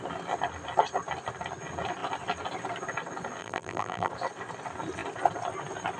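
Water boiling hard in a metal pot of whole tilapia: a steady, dense bubbling and popping, with a few louder pops along the way.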